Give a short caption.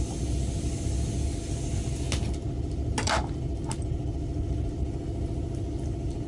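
A utensil clinking now and then against a glass bowl and scraping on a serving tray while fish is basted, over a low steady rumble.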